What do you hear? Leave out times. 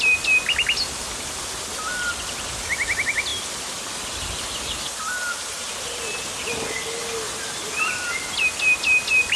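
Tropical forest birds calling over a steady hiss of water.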